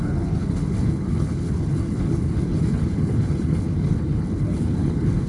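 Steady low drone of a Boeing 737-800's twin turbofan engines and rushing air, heard inside the cabin as the airliner climbs out at takeoff power just after liftoff.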